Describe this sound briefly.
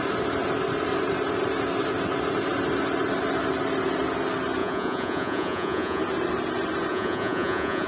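Skoda Fabia engine idling, with a steady droning tone from the ribbed accessory drive belt and its tensioner pulley: the noise of a worn belt and tensioner bearing.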